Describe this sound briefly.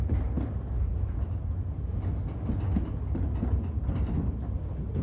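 Freight train's loaded container flat wagons rolling past: a steady low rumble of steel wheels on rail, with frequent irregular clicks and knocks as the wheels run over the track.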